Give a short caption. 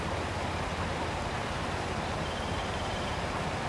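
Steady outdoor background hiss.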